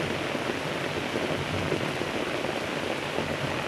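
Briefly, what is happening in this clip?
Steady rain falling, a dense even hiss.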